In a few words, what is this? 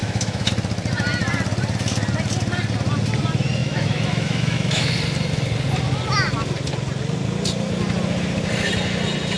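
engine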